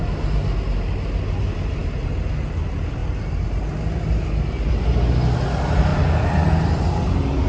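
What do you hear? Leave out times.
Street traffic.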